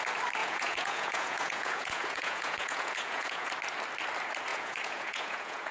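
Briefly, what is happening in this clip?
Audience applauding, with separate sharp hand claps standing out.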